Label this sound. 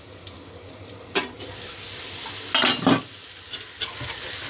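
frying pan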